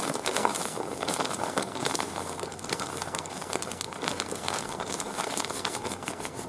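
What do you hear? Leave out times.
Crinkling of a large groundbait bag as it is tipped and shaken, with dry chinu groundbait (Kishu Mach) pouring out of it into a plastic tub. Dense small crackles over a steady hiss.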